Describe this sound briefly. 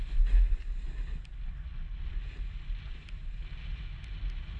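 Wind buffeting the microphone as a steady low rumble.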